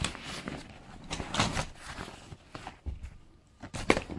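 Rustling of a backpack's fabric and the clatter of the camera gear and cables inside it being handled: irregular soft clicks and knocks.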